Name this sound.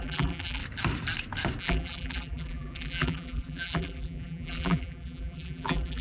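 ratchet wrench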